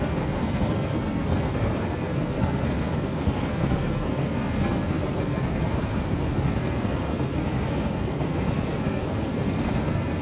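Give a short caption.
Long coal train's wagons rolling past on curved track.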